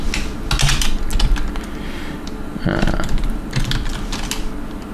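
Computer keyboard typing: irregular clusters of keystrokes as a line of code is entered.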